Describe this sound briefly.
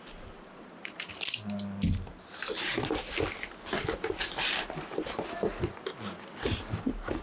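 Goods being unpacked from a cardboard delivery box: packaging rustling and crinkling, with plastic bottles knocking as they are lifted out and set down.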